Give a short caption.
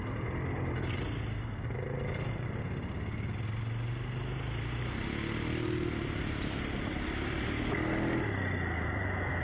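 ATV (quad bike) engine running under way, its pitch rising and falling as the throttle opens and closes.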